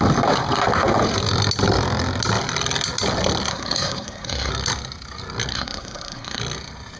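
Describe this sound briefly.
Two short rustles.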